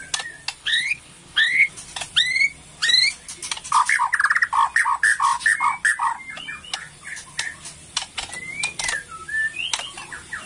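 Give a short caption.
Bornean white-rumped shama (murai Borneo) calling: rapid sharp clicks and crackles (the "kretekan" call) mixed with short upswept whistles.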